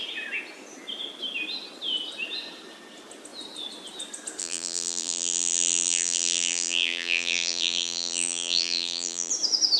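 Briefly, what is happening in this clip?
Several birds singing together.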